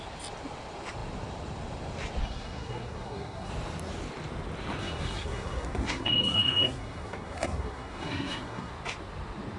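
A single steady high beep of under a second, about five and a half seconds in, from a 2016 Honda Odyssey's power tailgate as it is triggered to open, over a low background rumble.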